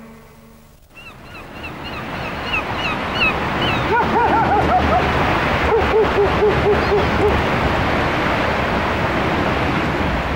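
Gulls calling over a steady outdoor background that fades up about a second in: first a run of short high calls, then lower calls falling in pitch, repeated about four a second.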